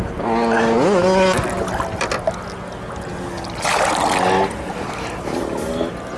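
A hooked threadfin splashing in the water beside the boat as it is grabbed by hand, with the loudest burst of splashing about three and a half seconds in. Short wordless exclamations from the angler come before and after it.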